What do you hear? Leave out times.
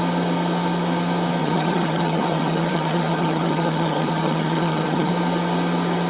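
Steady low electrical hum, one unchanging tone with fainter overtones above it.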